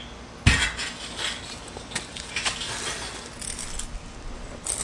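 A heavy metal basketball hoop post set down on a concrete driveway with one sharp thud a little over half a second in, followed by scattered metallic clinks and knocks as it is handled and positioned.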